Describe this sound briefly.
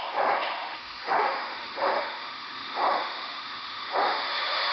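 Sound system of a model PRR L1 2-8-2 steam locomotive.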